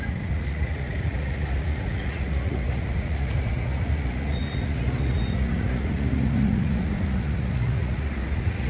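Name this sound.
traffic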